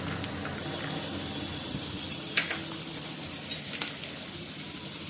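Hot oil sizzling gently in an iron kadhai around mustard seeds, urad dal, chana dal and a dry red chilli frying for a tempering, a steady faint hiss with a couple of small pops.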